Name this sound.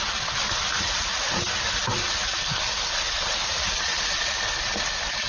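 frying food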